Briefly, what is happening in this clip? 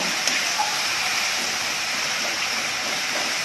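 Ground masala paste frying in oil in a kadhai on a gas stove, sizzling steadily while a ladle stirs and scrapes against the pan with scattered clicks.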